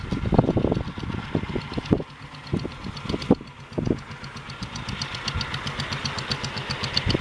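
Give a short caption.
CC 201 diesel-electric locomotive hauling a passenger train away from the station, its engine running under load with a steady hiss and many irregular low thumps.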